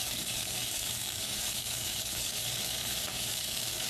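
Yellowtail snapper fillets sizzling steadily as they fry in a frying pan.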